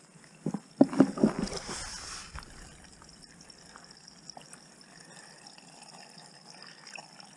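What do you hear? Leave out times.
Spring water trickling faintly into a soft plastic water bottle as it is filled.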